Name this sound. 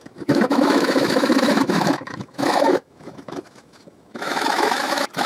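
hand saw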